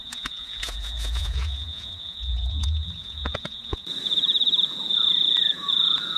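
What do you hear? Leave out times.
Insects trilling in long grass at dusk.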